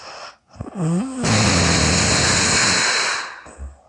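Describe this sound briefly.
A sleeping person snoring.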